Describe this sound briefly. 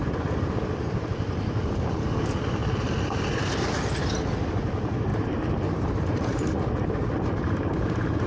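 Royal Enfield Classic 350's single-cylinder engine running steadily under way, heard from the rider's seat. There are a few short knocks and rattles.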